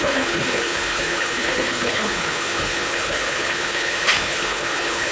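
Handheld hair dryer running steadily, with one sharp click about four seconds in.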